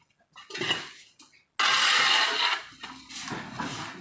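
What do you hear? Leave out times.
Dry leaves being swept and scooped up off concrete pavement: irregular scrapes of a tool on the concrete and crackling rustles of leaves.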